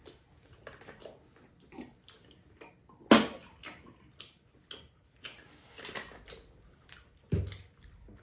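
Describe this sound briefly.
Tableware at a meal: scattered light clicks and knocks of chopsticks, plates and mugs on a table.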